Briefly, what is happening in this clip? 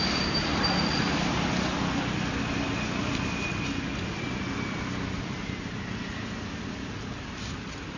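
Road traffic noise.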